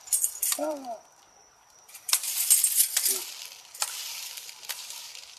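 Charcoal ember poi being spun, giving a dense, clinking crackle that builds up about two seconds in and then eases to a softer, steadier hiss.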